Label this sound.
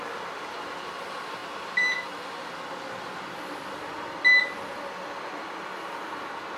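robot vacuum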